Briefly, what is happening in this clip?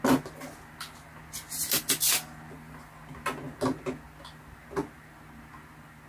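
A scatter of sharp clicks and light knocks from handling a circuit board and hand tools.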